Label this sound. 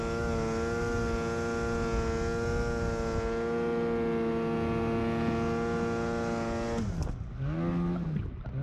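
snowmobile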